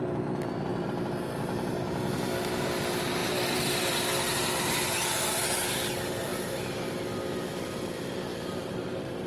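Radio-controlled motorcycle running on asphalt: a high motor whine that swells about three and a half to five and a half seconds in, then drops off as the bike moves farther away.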